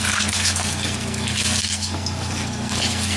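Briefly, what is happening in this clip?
Raw egg being crushed and rubbed into a long beard by hand: irregular crackling, wet squishing and rustling of beard hair.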